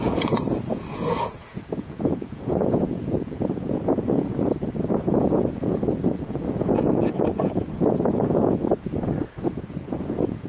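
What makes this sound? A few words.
rifle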